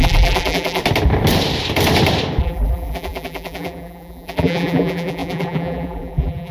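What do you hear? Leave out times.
Air-delivered weapons striking a ground target: rapid firing and detonations in about six separate bursts.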